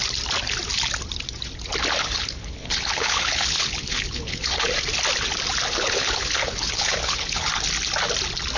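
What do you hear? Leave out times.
Hands scrubbing and splashing in shallow, flowing stream water, washing off mud, with the water trickling steadily. The splashes come irregularly, in quick clusters.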